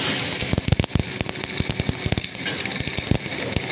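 Electric welding arc from an automatic welding carriage: irregular sharp crackling and popping over a steady hiss.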